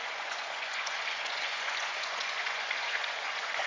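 Boiled baby potatoes deep-frying in a pan of hot oil: a steady sizzle with scattered small crackles and pops.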